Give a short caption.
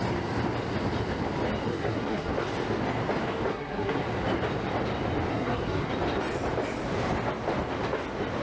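New York City subway train running at low speed, its steel wheels clacking steadily over rail joints.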